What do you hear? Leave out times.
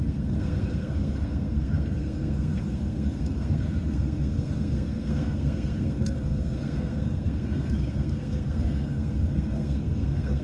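Steady low rumble of an idling vehicle engine heard from inside the cab, with an occasional faint click.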